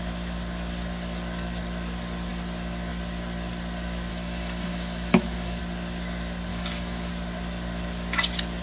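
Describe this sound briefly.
A steady low mechanical hum, with a few sharp clicks of metal air-bearing parts being handled and set down on the table.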